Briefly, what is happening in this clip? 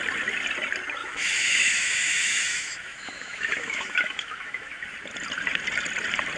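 Scuba diver breathing through a regulator underwater.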